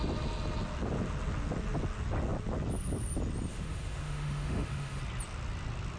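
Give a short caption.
Wind rushing over the microphone of a moving bicycle, with motor vehicles passing.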